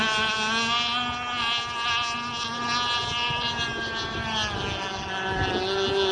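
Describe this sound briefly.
Redline full-mod Zenoah two-stroke petrol engine of an Insane Cat gen 2 RC racing boat running at high speed, its note rising and falling several times.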